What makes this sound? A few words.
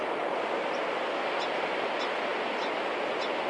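ambient noise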